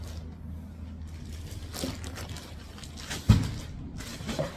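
Plastic wrapping on bundled skeins of yarn crinkling faintly as a bundle is set down and the next is pulled from a cardboard box, with one dull thump a little past the middle, over a low steady hum.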